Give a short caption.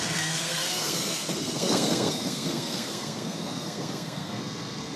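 A field of racing go-kart engines revving hard, many at once, their pitch rising and falling as the karts accelerate, brake and pass.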